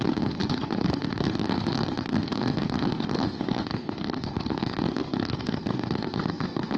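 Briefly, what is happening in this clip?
Fireworks display: a dense, continuous barrage of rapid bangs and crackles that blur together into a steady rumble.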